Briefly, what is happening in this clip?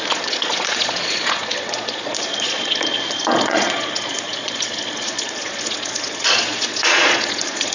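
Thick chicken curry sizzling and simmering in a pan while a spatula stirs and scrapes through it. Several sharp knocks against the pan.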